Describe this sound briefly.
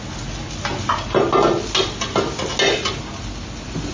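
A metal ladle knocking and scraping against a steel wok: a run of sharp clanks.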